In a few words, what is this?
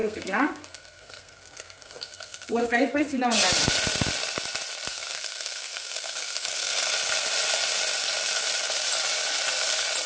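frying food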